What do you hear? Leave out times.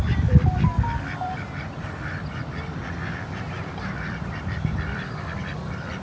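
Ducks and other waterfowl calling over and over, a busy run of quacks and honks.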